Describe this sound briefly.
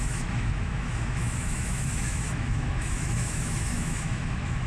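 Automatic paint spraying machine for wooden doors running.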